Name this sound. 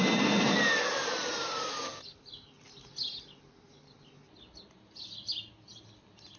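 forge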